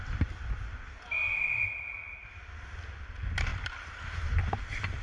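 Ice hockey play heard from a player's camera: skates on ice and a steady rumble of wind on the microphone, cut through about a second in by one short, steady whistle blast, the loudest sound. Near the end come several sharp clacks of sticks and puck.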